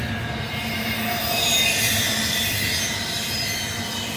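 Double-stack intermodal well cars rolling past on the mainline: steady low rolling noise from the wheels with thin, high-pitched wheel squeal over it.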